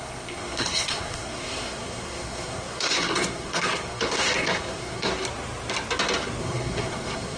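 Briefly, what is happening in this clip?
A small metal ladle clinking and knocking against a miniature aluminium saucepan as it dips into the water.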